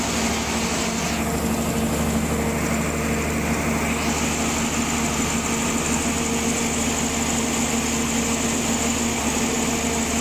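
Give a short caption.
Diesel generator set running loudly and steadily at rated speed on its test run after an AVR swap.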